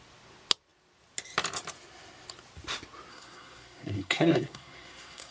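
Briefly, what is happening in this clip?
Light clicks and clatter of a small camera lens assembly and other small parts being handled and set down on a stainless steel work surface.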